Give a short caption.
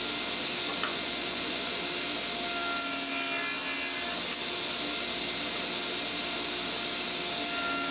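Table saw running steadily while pieces of half-inch construction-grade plywood are pushed over its blade on end against the fence.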